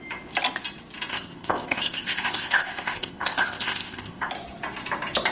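Hands patting and scooping flour over a battered corn cob in a glass baking dish: soft, irregular rustles and little taps, over a steady low background hum.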